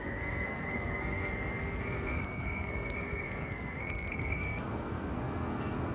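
Bajaj Pulsar RS200 single-cylinder motorcycle engine running at road speed, with wind rushing over the microphone. A thin high whine climbs slowly in pitch and stops abruptly about four and a half seconds in.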